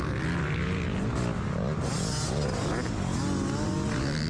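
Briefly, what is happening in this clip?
Several MX1 motocross bikes' engines running hard and revving, their pitches rising and falling as they accelerate, shift and pass.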